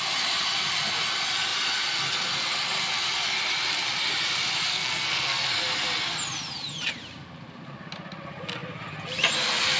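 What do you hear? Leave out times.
High-speed handheld electric power tool running against wood, a steady high whine.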